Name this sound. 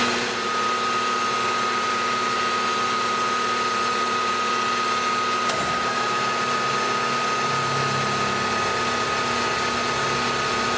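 milling machine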